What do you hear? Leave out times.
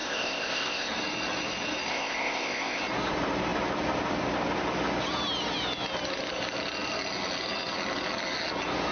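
Air (pneumatic) die grinder running at high speed with a grinding stone sharpening the edge of a steel mower blade: a loud, steady high whine mixed with grinding hiss. Its tone changes a few times, with brief falling pitch glides now and then.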